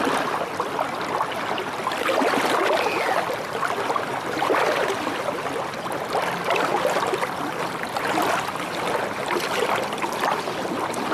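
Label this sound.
lake waves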